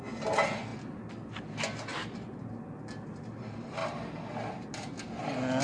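Steady background noise with a few scattered light knocks, and short bits of a man's voice, clearest near the end.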